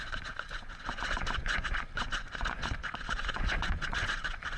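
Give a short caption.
Mountain bike descending a rough dirt trail at speed: a continuous clatter of frame, chain and components rattling over rocks and roots, with a steady high buzz underneath and wind rumbling on the microphone.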